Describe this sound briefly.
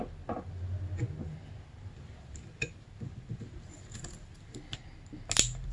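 Electrical tape being stretched and wrapped around a wire by hand: scattered short crackles and clicks as the tape peels off the roll and is pressed down, with light rustling of handling.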